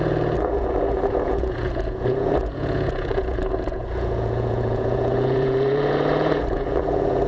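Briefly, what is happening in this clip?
Jaguar F-Type V8S's supercharged 5.0-litre V8 heard at the tailpipes with the active exhaust baffles open, its revs rising and falling repeatedly while driving.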